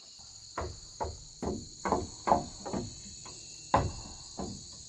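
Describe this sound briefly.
Wooden mallet striking a wood-handled steel chisel to cut a joint into a wooden roof beam.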